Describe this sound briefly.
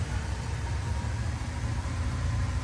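GM Performance crate 350 small-block V8 with long-tube headers running steadily just after a cold start, fed by an oversized Holley carburetor that the owner says runs a little rich.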